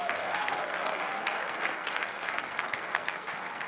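Congregation applauding, the clapping slowly dying down.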